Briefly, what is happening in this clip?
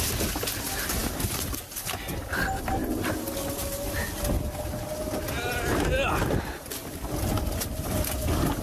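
Golf cart driving over a rough wooded trail: continuous rumbling and irregular jolts and rattles of the cart over roots and pine needles, with a faint steady whine from the drive that wavers slightly.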